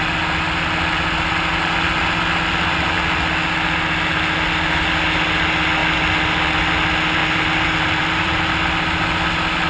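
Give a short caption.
Ultralight trike's engine running steadily in flight, its drone mixed with wind rushing over the microphone.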